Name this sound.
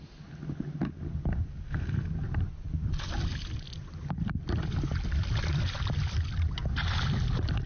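fish splashing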